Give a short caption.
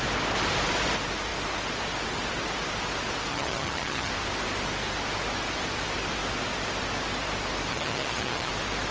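Hiss of untuned television static, steady and even.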